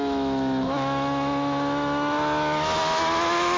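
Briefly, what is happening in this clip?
BMW superbike's inline-four engine at racing speed, heard onboard.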